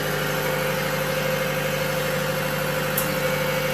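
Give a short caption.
A faint low hum.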